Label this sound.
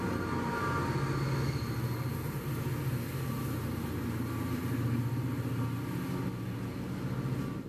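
train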